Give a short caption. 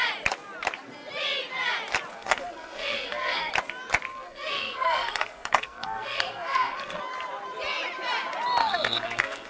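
Football stadium crowd, many voices calling and shouting over one another between plays.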